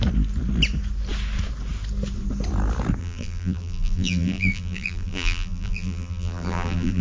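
Close, muffled sounds of a mini shar pei walking, picked up by a camera harnessed to its back: paw steps, breathing and the harness rubbing over a steady low rumble. A few high chirps come in about halfway through.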